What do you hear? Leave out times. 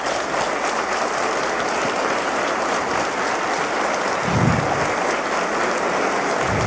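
Large audience applauding steadily: a dense, even clapping.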